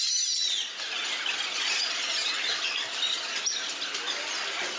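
Ambient sound of a busy hall played back at timelapse speed, pitched up into a dense, high-pitched chatter of squeaks and chirps, with a few arching chirps at the start.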